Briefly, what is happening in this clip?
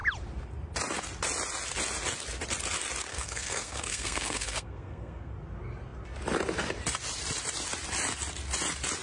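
Close-up handling sounds of restocking a refrigerator: aluminium soda cans knocking against a clear plastic can organizer, and containers being set on the fridge's shelves. It comes in several bursts of rustling and clicking with short quieter gaps between them.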